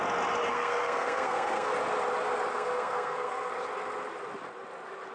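1971 Southdown Bristol VRT double-decker bus driving past close by and pulling away, its diesel engine loudest about half a second in, then fading as the bus moves off.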